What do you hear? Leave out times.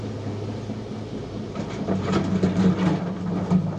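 Heavy diesel engine of a hydraulic excavator running with a steady low drone.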